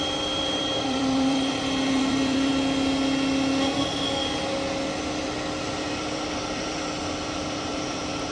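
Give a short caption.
Truck-mounted hydraulic crane's engine and hydraulic drive running steadily.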